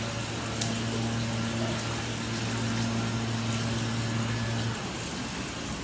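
Steady watery hiss with a low steady hum over it; the hum cuts off suddenly about four and a half seconds in while the hiss goes on.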